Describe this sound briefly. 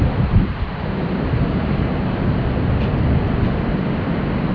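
Wind rushing and buffeting on the camera microphone, a steady low rumbling noise that rises and falls slightly.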